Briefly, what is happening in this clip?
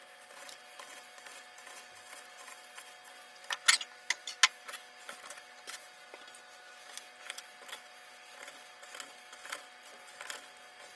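Small Wenger pocket knife slicing partly frozen chicken breast on a plastic cutting board: repeated cutting strokes and light taps of the blade on the board, with a few sharper, louder clicks scattered through.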